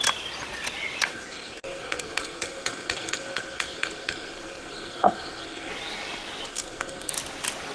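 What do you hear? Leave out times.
Scattered sharp wooden knocks and clicks of a Swiss Army knife being worked into wood to split and shape thin boards.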